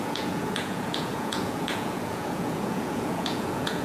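Sharp finger clicks made by a masseur's fingers right at the ear during an ear massage. There is a quick regular run of five, about two and a half a second, a pause, then two more near the end.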